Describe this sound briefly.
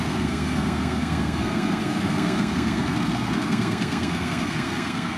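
Heavy construction machine's diesel engine running steadily with a low hum.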